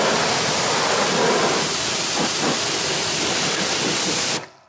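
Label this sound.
pressure washer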